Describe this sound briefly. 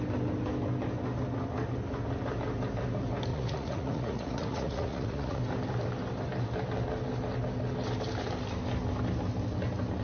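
Meat grinder running with a steady low motor hum as it grinds frozen ice-cream bars and their wooden sticks.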